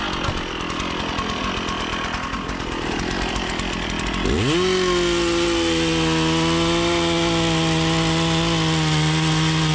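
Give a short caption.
Stihl MS 460 two-stroke chainsaw revving up to full throttle and cutting into a green jackfruit trunk, its engine note held steady under load.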